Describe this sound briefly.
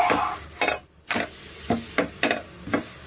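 Wooden spatula tapping, pressing and scraping on a flat griddle (tawa) while a chapati cooks.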